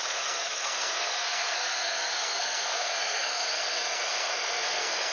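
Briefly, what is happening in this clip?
Electric Arrma Outcast RC truck's motor and drivetrain whirring steadily at close range, a drill-like whine with a few steady high tones.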